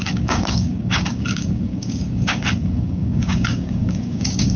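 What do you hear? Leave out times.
Knife blade cutting and scraping the firm flesh of a bitter bolete mushroom.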